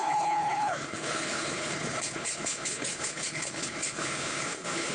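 New Year's Eve fireworks din. A horn blows one steady note for about a second near the start, sliding down in pitch as it stops. Then comes a quick, evenly spaced run of sharp crackles from fireworks, over a continuous background noise.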